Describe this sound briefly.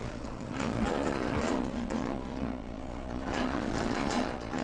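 JCB tracked excavator digging: its diesel engine runs steadily under load while the bucket scrapes and knocks against rock and soil again and again, at irregular intervals.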